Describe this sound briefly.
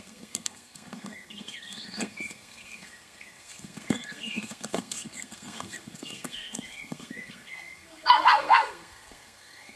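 A puppy scrapes and pats with its paws at a square lid set in the paving, making scattered soft clicks and scratches.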